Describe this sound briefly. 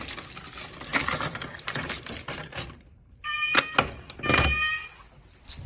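Fire alarm horns sounding in a three-blast temporal pattern.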